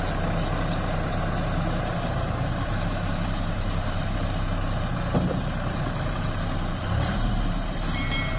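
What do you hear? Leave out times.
Deutz-Fahr Agromaxx 4050E tractor's diesel engine running steadily under load while driving a round straw baler.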